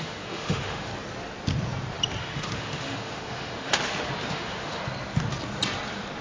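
Badminton rally: rackets strike the shuttlecock several times with sharp cracks at irregular spacing, the loudest about three and a half seconds in. Players' shoes thud and squeak on the court floor in between.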